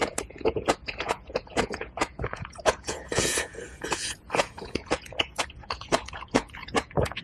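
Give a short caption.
Close-miked chewing of a mouthful of napa cabbage kimchi: a rapid, uneven run of crunches and wet mouth clicks.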